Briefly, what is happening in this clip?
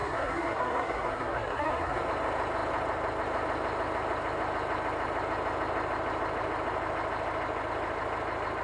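Scania truck's diesel engine running steadily to power its loader crane.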